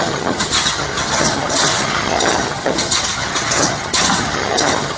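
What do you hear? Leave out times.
Automatic beer-case cartoning machine running: a steady clatter of irregular metal clicks and knocks with hisses from its air-driven parts, as cartons are erected, loaded with cans, glued and pressed shut.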